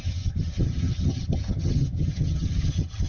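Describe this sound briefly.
Hands working pieces of meat in a metal pot, with irregular rubbing and scraping and a few sharp clicks against the pot.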